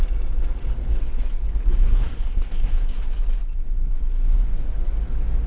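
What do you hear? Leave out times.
Camping car driving on a wet road, heard from inside the cab: a steady, loud low rumble of engine and road noise.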